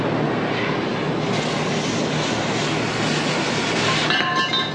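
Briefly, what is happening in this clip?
Oxy-fuel cutting torch running with a steady loud hiss as it cuts through steel on the race car's front frame.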